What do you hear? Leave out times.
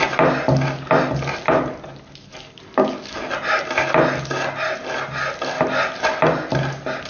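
A kitchen knife chopping soft sun-dried tomatoes on a wooden cutting board in long runs of rapid strokes.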